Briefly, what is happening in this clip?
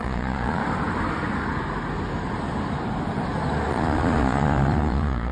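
Road traffic.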